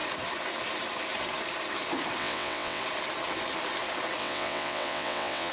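A pot of vegetables for yellow rice simmering on the stove with a steady hiss, and one short knock about two seconds in.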